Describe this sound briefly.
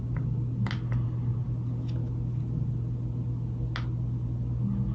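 Several separate sharp clicks, two louder than the rest, as the power button on a DJI Air 2S drone is pressed, over a steady low hum.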